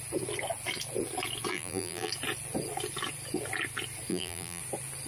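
A man gulping cold beer from a can: a run of faint, irregular swallows and small wet mouth sounds, a few each second.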